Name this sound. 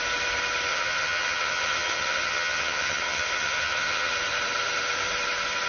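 polisher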